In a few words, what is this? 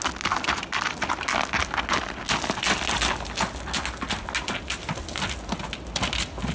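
horse hooves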